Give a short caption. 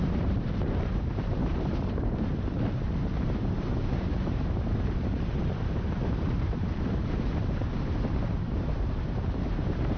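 Wind rushing over the microphone of a camera on a moving car, with steady low rumble from the drive and no breaks.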